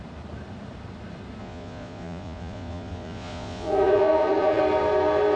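Diesel freight locomotive's multi-chime air horn sounding one long blast that starts suddenly about three and a half seconds in, several steady notes together, over steady background noise of the approaching train.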